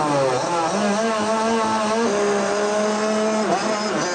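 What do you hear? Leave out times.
125cc two-stroke racing kart engine revving hard.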